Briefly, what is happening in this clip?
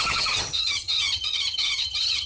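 Recorded calls of the common flameback woodpecker (pelatuk bawang), played as a bird lure.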